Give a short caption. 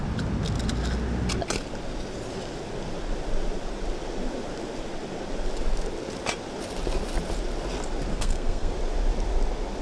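Steady rushing of a nearby river.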